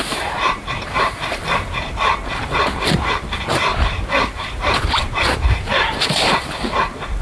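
Spruce boughs rustling and snow crunching as they are carried and laid down, with sharp crackles from a wood campfire. Underneath runs a soft rhythmic sound, about three pulses a second.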